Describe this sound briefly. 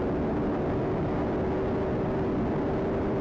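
Yamaha R1 sport bike's inline-four engine running under way.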